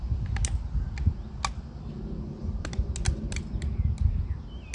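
Irregular sharp clicks and ticks, about a dozen spread unevenly, over a steady low rumble.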